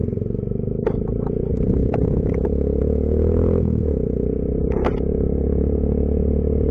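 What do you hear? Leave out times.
Yamaha scooter's single-cylinder engine running at low revs.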